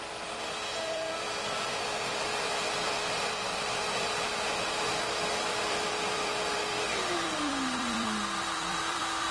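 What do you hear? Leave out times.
CNC router spindle and dust-extraction vacuum running together: a steady whine over a rush of air.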